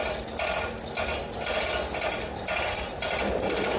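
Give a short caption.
Manual chain hoist holding an engine being worked by hand.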